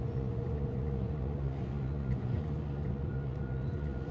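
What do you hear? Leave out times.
Cabin noise of an MTA Select Bus Service city bus: a steady low engine and road rumble with a constant whine over it.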